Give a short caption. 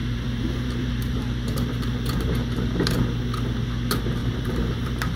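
Metal jar lifter clicking and clinking against Ball pint canning jars as they are gripped and lifted out of hot water in a water-bath canner. A dozen or so scattered sharp clicks sound over a steady low hum.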